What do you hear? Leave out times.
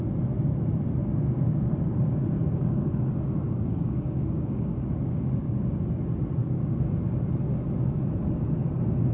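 Steady low rumble of an airliner in flight, its engine and airflow noise heard from inside the cabin.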